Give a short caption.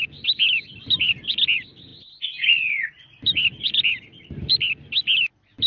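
Female red-whiskered bulbul singing: repeated phrases of quick, bright chirping notes, some ending in a falling slur.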